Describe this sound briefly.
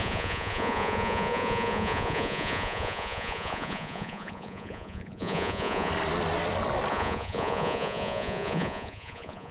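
Leopard 4082 2000kv brushless motor in an RC speedboat's Dominator hull, heard from on board: a loud, steady high whine at speed with water rushing under the hull.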